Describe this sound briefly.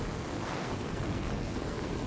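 Very loud, heavily distorted rushing noise with no clear pitch, holding steady with small swells and no break.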